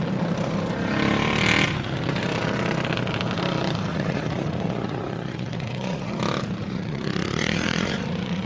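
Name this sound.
go-kart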